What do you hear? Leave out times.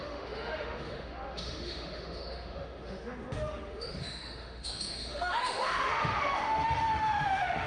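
Basketball bouncing on a hardwood gym floor, with repeated short knocks throughout, under players' and spectators' voices echoing in a large gym.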